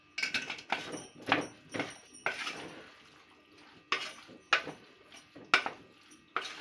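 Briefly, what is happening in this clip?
A wooden spatula scraping and knocking against an aluminium pot as chickpeas in a little water are stirred, in a series of irregular strokes.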